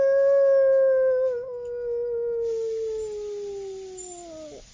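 A young girl's voice holding one long 'oo' note for nearly five seconds, starting loud and sinking slowly lower in pitch before it drops away near the end.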